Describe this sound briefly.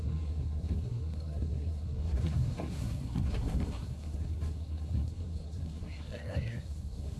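Steady low rumble of a vehicle's engine and road noise, heard from inside the cabin while driving.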